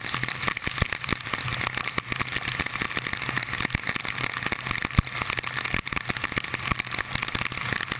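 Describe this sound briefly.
A car driving through heavy tropical-storm rain, picked up by a camera on the hood: a steady rush of wind, rain and tyre spray on the flooded road, dense with the patter of drops.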